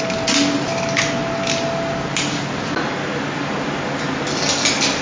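Soft clicks and taps of a metal spring-release scoop and a spoon against a metal muffin tin and mixing bowl as batter is portioned into paper cups. There are a few separate clicks in the first half and a quick cluster of them near the end.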